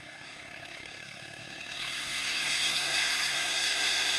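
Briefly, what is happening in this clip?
Honda CB500 motorcycle engine and exhaust under way.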